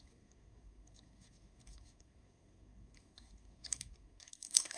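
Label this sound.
plastic wrap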